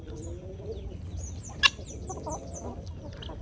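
Free-range desi chickens clucking quietly, with a quick run of short, high, falling chirps around the middle. A single sharp click, the loudest sound, comes about one and a half seconds in.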